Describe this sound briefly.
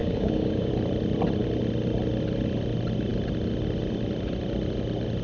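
Steady low engine drone.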